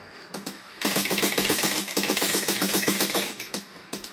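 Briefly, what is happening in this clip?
A tire-type power hammer forging hot steel.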